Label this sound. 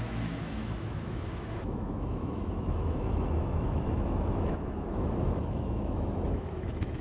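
vehicle horn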